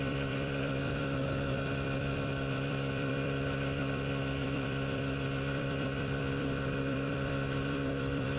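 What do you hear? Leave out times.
A 49cc bike engine running under way.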